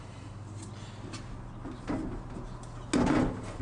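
Handling noise as thread tape is wrapped around the threads of a sink drain under a stainless steel sink: faint rustles and small ticks, with a short knock about two seconds in and a louder knock about three seconds in, over a steady low hum.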